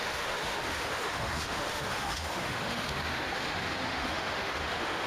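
Shallow ocean surf washing over flat wet sand, a steady rushing noise, with dogs splashing through the shallows.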